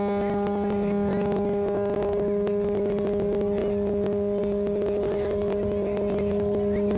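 Ship's horn sounding one long, loud blast: a low, steady note with overtones that starts suddenly.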